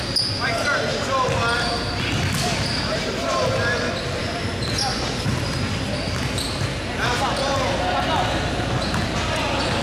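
Basketball dribbled on a hardwood gym floor during play, with players and spectators calling out. It all echoes in a large hall.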